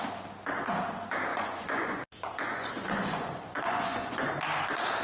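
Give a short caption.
Table tennis rally.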